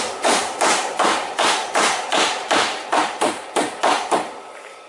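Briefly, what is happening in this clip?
Claw hammer striking fasteners to pin welded wire mesh to a wooden 2x4 frame.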